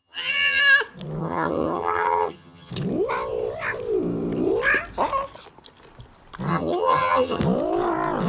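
Tabby cat yowling as it eats, about five long wavering calls that bend up and down in pitch, with short gaps between them.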